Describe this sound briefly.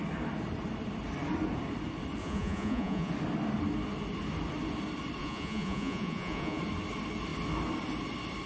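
Madrid Metro 8000-series train running into a station.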